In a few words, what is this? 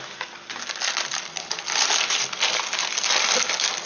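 plastic wrapper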